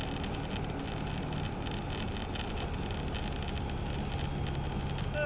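Steady road and engine noise of a car driving along, heard inside the cabin, with a low hum. Near the end a man's voice breaks in with a shout.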